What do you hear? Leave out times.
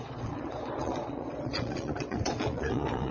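Sharp metallic clicks and knocks of hand tools working on engine parts.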